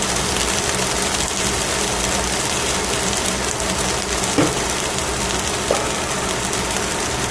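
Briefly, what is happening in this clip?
Fish fillets cooking on foil over a wire grill rack: a steady sizzling hiss over a low hum.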